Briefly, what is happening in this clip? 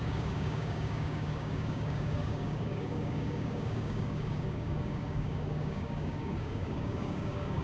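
Running marine diesel machinery in a ship's engine room, dominated by a MaK medium-speed diesel engine.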